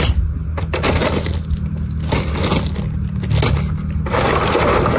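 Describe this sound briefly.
Plastic packaging being handled.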